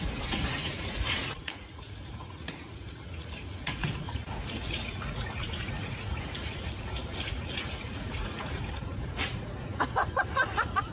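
Water running and splashing from a tap or hose onto wet concrete, with scattered small clicks and drips. Near the end comes a quick run of short, high chirping squeaks, about four or five a second.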